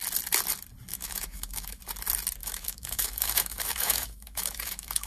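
Clear plastic packaging crinkling and rustling as gloved hands unwrap a small roll of nail transfer foil from its bag. The crackle is irregular and goes on without a break.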